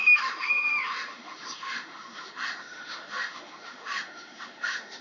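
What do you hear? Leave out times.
Outdoor morning bird chorus: many birds calling in quick, overlapping chirps.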